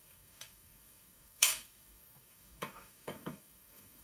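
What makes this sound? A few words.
plug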